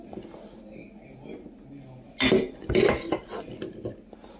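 Wooden spoon scooping cooked soybeans out of a rice cooker's inner pot: soft scraping, then two sharp knocks about half a second apart midway through, followed by a few lighter clicks.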